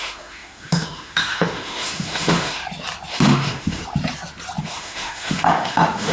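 A metal spoon stirring thin batter in a stainless steel bowl, with irregular clinks and scrapes of the spoon against the bowl's side.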